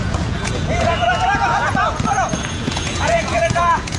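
Young players shouting calls across the court, high-pitched, in two bursts, over the steady rumble of inline skate wheels on the hard court, with a few sharp knocks.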